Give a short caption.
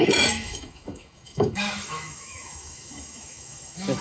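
Cutlery and dishes clinking and knocking on a table as food is served.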